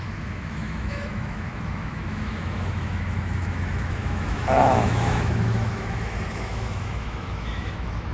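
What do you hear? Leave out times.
Highway traffic running past steadily.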